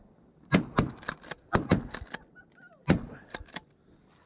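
Shotgun fire at ducks: a quick string of sharp reports starting just under a second in, then a second flurry of three about three seconds in.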